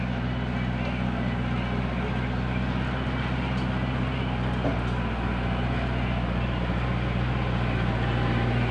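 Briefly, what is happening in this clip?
Farm tractor's diesel engine running steadily while tilling a field, with a constant low note.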